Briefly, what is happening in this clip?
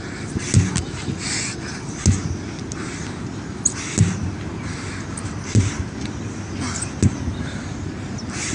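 Sledgehammer striking the top of a stack of large rubber tractor tires.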